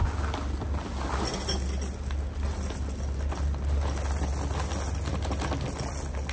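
Dry cereal pouring from a plastic bag into a ceramic bowl: a steady rustle with many small clicks as the pieces land. A single sharp click comes right at the start.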